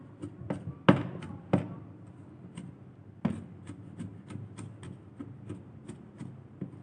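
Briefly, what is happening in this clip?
Cleaver chopping peeled garlic cloves on a wooden cutting board: quick, uneven runs of the blade knocking on the board, with a few harder strikes among them.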